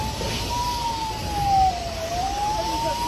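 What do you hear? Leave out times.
A wailing siren.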